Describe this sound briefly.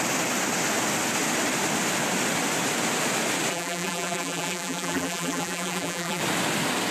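Waterfall and rocky stream rushing steadily: an even, unbroken wash of falling and flowing water.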